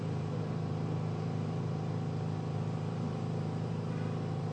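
A steady low mechanical hum with no change in pitch or level.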